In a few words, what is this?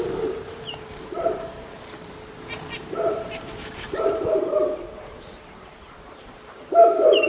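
dog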